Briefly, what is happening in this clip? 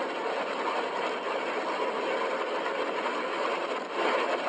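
Mercedes-Benz E63 AMG (W212) 5.5-litre V8 at full throttle above 185 km/h, heard from inside the car: a dense, steady rush of engine, wind and tyre noise.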